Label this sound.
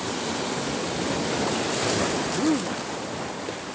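ocean waves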